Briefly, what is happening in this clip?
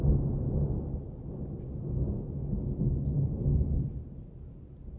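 Low, rolling rumble of thunder that swells and ebbs.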